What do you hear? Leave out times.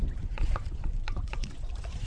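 Wind rumbling on the microphone and sea water lapping against a small outrigger boat, with many scattered small clicks and taps.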